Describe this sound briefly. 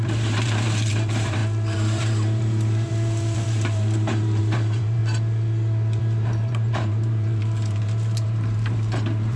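Tigercat 855C harvester running heard inside the cab: a steady low engine drone with a fainter higher hum. Over it comes frequent crackling and snapping of branches and wood as the LogMax 7000 head handles, delimbs and saws small hardwood stems.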